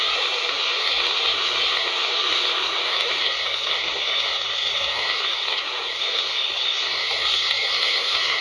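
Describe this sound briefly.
Handheld scanner's speaker giving out a steady FM static hiss, tuned to 27.78 MHz with no station coming through.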